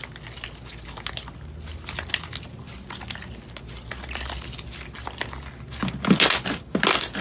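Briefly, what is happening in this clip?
Foamy slime pressed, poked and stretched by hand, its air pockets popping in sharp clicks and crackles. Scattered single pops run throughout.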